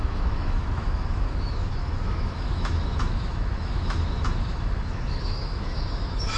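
Wind rumbling on the microphone outdoors, a steady low buffeting, with a few faint ticks midway and a short, higher chirp-like sound near the end.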